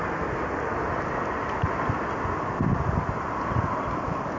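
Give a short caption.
Wind on the microphone over a steady outdoor rumble.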